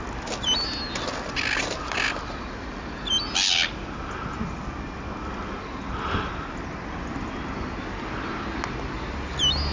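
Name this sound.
crow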